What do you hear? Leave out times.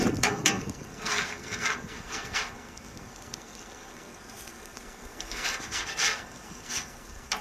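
Metal spatula and turner scraping and tapping on a Cuisinart 360 griddle's flat cooking surface as omelets are lifted and folded.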